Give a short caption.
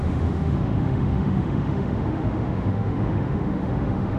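Steady roadside traffic noise from passing vehicles.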